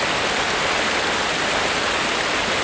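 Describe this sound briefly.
Water spilling over a small cascade, a low stone weir on a stream: a steady, even rush with no change.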